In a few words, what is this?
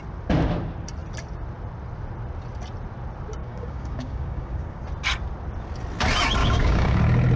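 truck engine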